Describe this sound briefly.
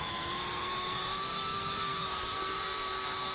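FPV quadcopter's brushless motors whining at steady cruise throttle: a loud, high-pitched whine of several held tones that scarcely change pitch.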